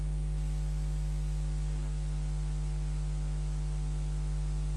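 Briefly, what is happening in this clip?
Steady low electrical hum with a faint buzz of higher overtones, unchanging throughout, with nothing else audible.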